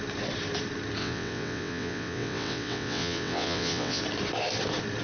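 Hands handling a printed cardboard tablet box: faint taps and rubbing of fingers on the card, then a run of louder scrapes and knocks about halfway through as the box is turned over.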